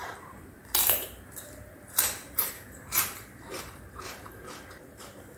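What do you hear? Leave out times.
Close-miked chewing with the mouth closed, with a few sharp mouth clicks and smacks.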